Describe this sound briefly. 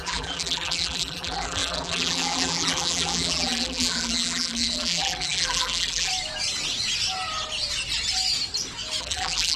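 Many small caged birds, canaries and finches, chirping and twittering all at once in a dense, continuous chorus.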